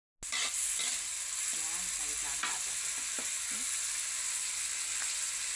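Green papaya and rebon shrimp stir-frying in a metal wok: a steady sizzle with a metal spatula scraping and stirring several times. The sound drops out for a moment at the start.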